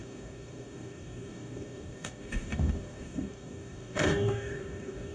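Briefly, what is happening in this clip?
Controls of a HARA Disc Recorder RM-805VA record-cutting lathe being worked by hand.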